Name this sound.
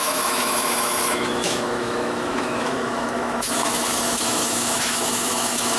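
slush machine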